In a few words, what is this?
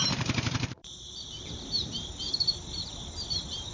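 toy motor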